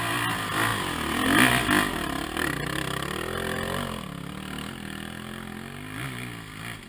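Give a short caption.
Dirt bike engines revving up and down unevenly.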